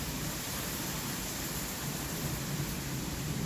Soundscapes > Nature
STORM-Samsung Galaxy Smartphone, CU Big, Wind, Rain, Thunder, Juneteenth Nicholas Judy TDC
Big wind, rain and thunderstorm composite in Juneteenth.
big, field-recording, Phone-recording, rain, rainstorm, storm, thunder, thunderstorm, weather, wind, windstorm